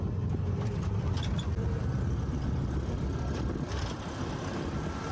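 Auto-rickshaw engine running steadily as it drives, heard from inside its open passenger cabin: a loud low rumble with road noise.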